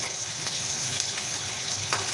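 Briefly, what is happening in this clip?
Chopped onions frying in hot oil in a black kadhai, a steady sizzle, with occasional sharp clicks and scrapes of a metal spatula stirring them against the pan.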